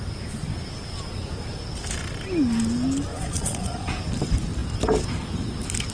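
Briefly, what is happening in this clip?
Crisp deep-fried bats handled with the fingers, giving scattered light clicks and crackles.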